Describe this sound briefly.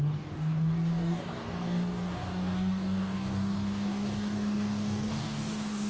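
Pulling tractor's diesel engine revving up under load as it starts to pull a weight-transfer sled.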